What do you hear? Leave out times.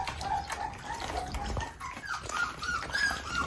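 A litter of Australian Shepherd puppies whimpering and squeaking in many short, high, wavering chirps while eating their first meal from a stainless-steel ring feeder, with small clicks and lapping among them.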